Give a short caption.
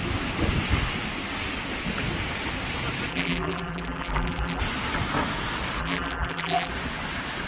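Steady rush of a shallow river current, with splashing as people wade and haul flat-bottomed wooden boats upstream against it. Wind buffets the microphone in low gusts.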